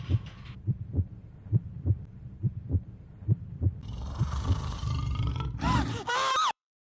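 A film-score heartbeat thumping about twice a second under a swelling rush of noise, ending in a shrill wavering screech that cuts off abruptly near the end.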